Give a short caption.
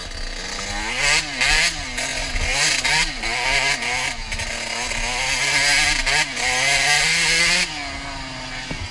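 Dirt bike engine revving up and down under throttle as it climbs a gravel track, its pitch rising and falling repeatedly.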